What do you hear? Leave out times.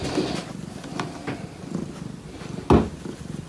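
Oriental cat purring steadily while being stroked.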